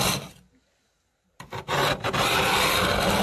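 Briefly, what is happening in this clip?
Thin metal scraper blade scraping a thick layer of frost off a car window, in about ten rasping strokes separated by short pauses.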